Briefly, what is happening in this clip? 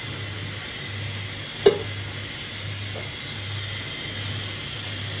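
Oil heating in a metal cooking pot on the stove.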